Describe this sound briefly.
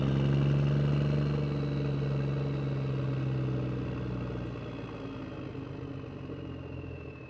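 Low rumbling noise with scattered light clicks.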